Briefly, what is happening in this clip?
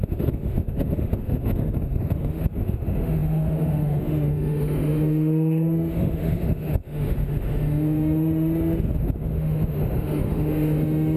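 Mazda MX-5's four-cylinder engine pulling hard on track, heard from inside the car over heavy wind and road noise.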